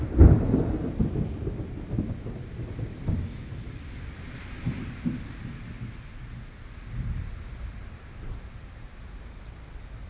tamtamART.Taipei - Thunderstorm
Thunderstorm, Standing in the doorway, Sony PCM D50 + Soundman OKM II
中正區 (Zhongzheng), 台北市 (Taipei City), 中華民國, 23 June 2013, 16:18